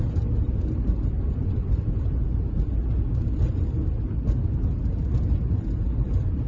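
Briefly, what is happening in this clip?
Steady low rumble of road and engine noise inside a vehicle's cab while it drives along a motorway.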